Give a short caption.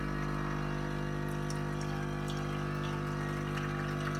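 Silvercrest SEM1100 espresso machine's pump running with a steady buzzing hum as it pushes water through the coffee.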